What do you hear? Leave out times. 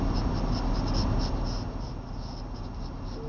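Pencil sketching on paper: many quick, light, repeated scratchy strokes as lines are drawn and reworked.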